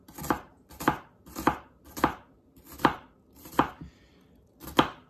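Chef's knife slicing through half a red onion, each cut ending in a knock on a plastic cutting board. About eight steady cuts come a little more than one a second, with a longer pause about three and a half seconds in before the last one.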